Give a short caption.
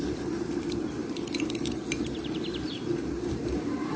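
Knife cutting raw tuna fillet into small cubes on a wooden cutting board: scattered light taps and clicks of the blade against the board, over a steady low hum.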